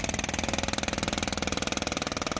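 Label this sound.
engine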